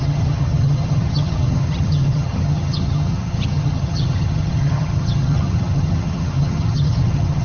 Wlodzimierz Puchalski was a polish pioneer of nature photography and popular science and nature films. Recording was made in front of his summer house in the village Morusy (Northeastern Poland) where he made several films about the animals of Narew and Biebrza rivers.
15 July 2017, 13:05